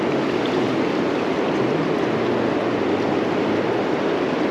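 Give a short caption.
Fast river water rushing steadily over boulders and through riffles.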